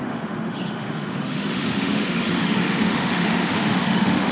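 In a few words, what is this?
vehicle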